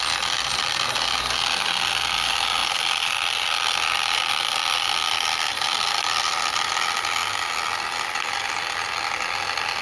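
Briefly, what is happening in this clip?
Battery-powered Ivor the Engine toy locomotive running along its track, its small electric motor and gears whirring steadily.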